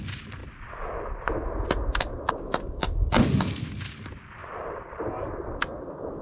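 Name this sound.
rifle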